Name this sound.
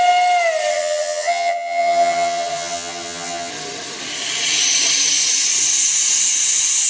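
steam locomotive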